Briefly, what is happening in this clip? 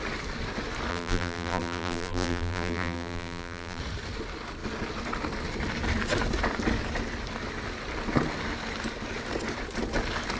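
Mountain bike descending a rough dirt and rock trail: tyres rolling and crunching over the ground, with frequent short knocks and rattles from the bike over bumps and a low rumble of wind on the microphone.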